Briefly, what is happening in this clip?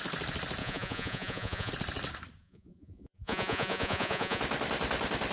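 Full-automatic rifle fire, mostly AR-15-style rifles: a string of long, rapid bursts, one after another. Each burst stops abruptly before the next begins.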